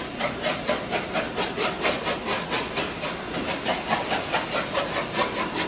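Iron filings being shaken out of a small shaker container, a rhythmic gritty rasp about five strokes a second.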